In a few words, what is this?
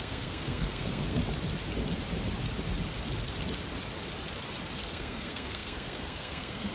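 thunderstorm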